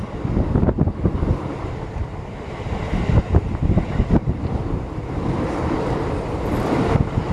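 Keio Line electric commuter train passing at close range: a steady rumble and rush of wheels on rail, with irregular knocks as the wheels run over the rail joints. Wind buffets the microphone.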